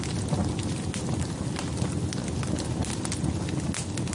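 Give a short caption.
Charcoal fire burning in a homemade metal furnace: a steady low rush of flame with sharp crackles and pops scattered throughout.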